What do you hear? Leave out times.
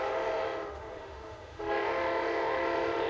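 Nathan K5LA five-chime horn on an Amtrak P42DC diesel locomotive sounding five long blasts for a grade crossing, the last two with only a brief break.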